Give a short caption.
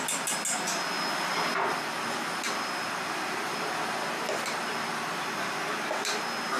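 Wire whisk beating tempura batter in a stainless steel bowl.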